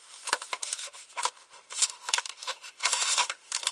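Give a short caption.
An AFR gauge and its wiring being worked by hand through a gauge mount.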